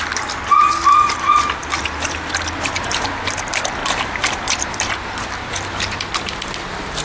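A dog lapping water from a plastic tub: a quick, uneven run of wet clicks and splashes. About a second in, three short whistle-like notes of one steady pitch sound over it, louder than the lapping.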